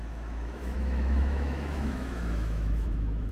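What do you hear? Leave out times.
A car driving past.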